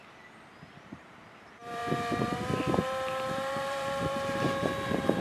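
A 2300 kV brushless motor spinning the propeller of a foam RC plane starts up about two seconds in. Its pitch steps up briefly, then it holds a steady whine at launch throttle. Gusts of wind buffet the microphone underneath.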